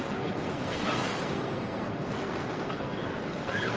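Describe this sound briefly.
Small waves breaking and washing up a sandy beach.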